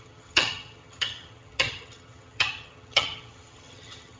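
Five sharp clicks or taps at uneven intervals of about half a second, the first the loudest, each with a short ring, over a steady low hum.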